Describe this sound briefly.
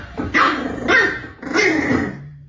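A dog barking repeatedly, about a dozen barks in short runs with brief pauses between.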